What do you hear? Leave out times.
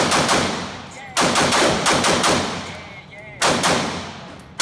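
Rapid gunshots from a semi-automatic gun fired in an indoor range lane, each report echoing off the walls.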